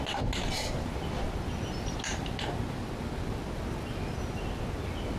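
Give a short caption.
Handling noise on a work table.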